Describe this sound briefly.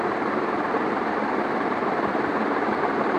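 CEC Deluxe 48-inch ceiling fan with curved blades running at speed: a steady whoosh of air from the spinning blades.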